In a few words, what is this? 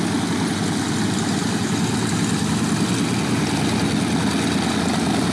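propeller airplane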